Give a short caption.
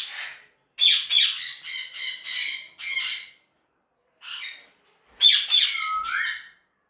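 Parrots squawking.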